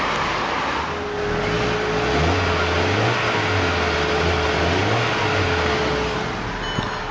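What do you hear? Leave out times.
Volkswagen Passat's 1.8-litre turbocharged four-cylinder engine running, revved up and back down several times, heard from inside the cabin.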